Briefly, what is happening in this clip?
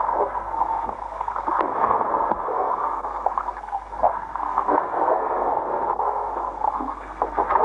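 Underwater ambience: a steady watery hiss with scattered faint clicks and a low hum underneath.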